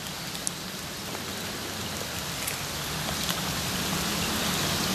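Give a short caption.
Steady rain falling on a garden, an even hiss broken by many scattered sharp ticks of single drops.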